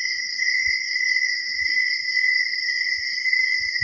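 A steady chorus of insects, crickets by their sound, trilling without a break at several high pitches.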